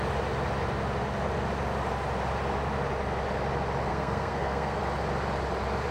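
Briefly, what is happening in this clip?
Shantui crawler bulldozer's diesel engine running steadily under load as the dozer pushes a pile of soil with its blade.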